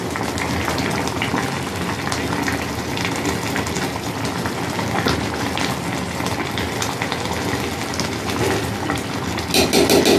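A pot of tahari, rice with meat, simmering on the stove, with a faint steady bubbling and sizzling. About nine and a half seconds in, a metal ladle clicks several times against the metal pot.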